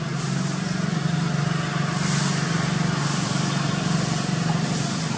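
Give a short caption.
Outdoor ambience.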